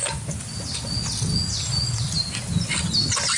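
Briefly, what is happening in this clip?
A small bird singing a fast, steady run of short, high notes, each sweeping downward, over a low rumble.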